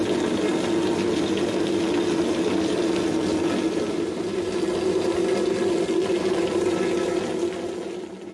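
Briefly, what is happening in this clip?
A steady stream of water pouring off a roof edge and splashing down, a continuous rushing and splashing.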